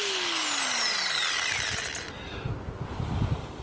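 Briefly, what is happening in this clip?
Angle grinder cutting metal cable trunking.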